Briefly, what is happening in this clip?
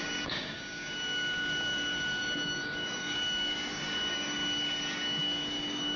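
A steady high-pitched whine over a lower hum, with a few sharp knocks.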